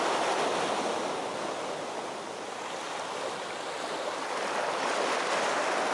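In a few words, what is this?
rushing noise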